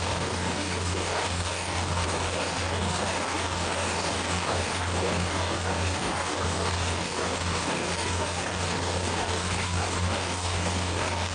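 Motorboat engine running steadily at speed, a constant low drone, with water rushing past the hull and wind over the open sides.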